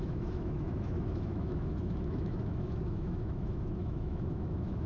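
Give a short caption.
Steady low drone inside a jet airliner's cabin on the ground just after landing, the engines at idle and the cabin air running, with a steady hum.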